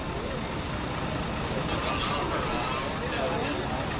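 Street noise: the steady rumble of a running vehicle engine and traffic, with people's voices in the background.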